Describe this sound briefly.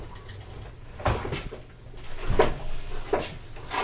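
Clunks, knocks and scrapes as an old electric water heater's drained metal tank is tipped back onto a hand dolly and wheeled out.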